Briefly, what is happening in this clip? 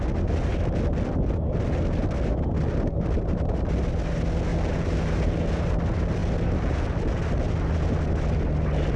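Wind rushing over the microphone of a motorcycle at speed.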